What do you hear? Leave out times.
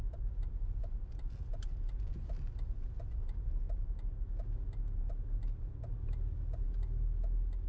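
Car driving on snowy roads, a steady low rumble of engine and tyres.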